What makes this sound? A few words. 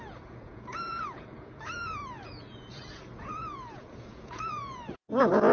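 kitten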